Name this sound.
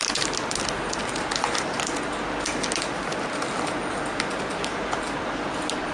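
plastic bag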